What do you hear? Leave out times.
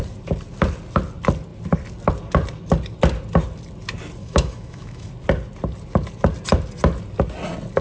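A wooden spoon jabbing and mashing boiled potatoes in a stainless steel pot, knocking against the pot.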